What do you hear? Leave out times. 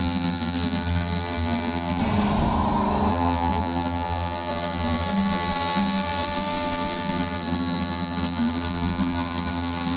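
Scarab Avatar tricopter's electric motors and propellers buzzing in flight, several tones rising and falling together as the throttle changes.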